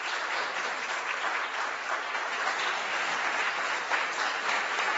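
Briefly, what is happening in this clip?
Audience applause in a lecture hall.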